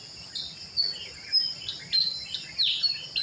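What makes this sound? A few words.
rooster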